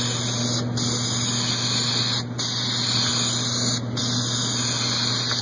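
Aerosol spray can of clear gloss lacquer hissing in four bursts of about a second and a half each, with brief breaks between, as a wooden panel is coated. A steady low hum runs underneath.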